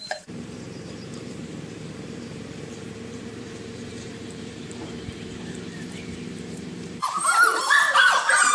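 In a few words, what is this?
puppies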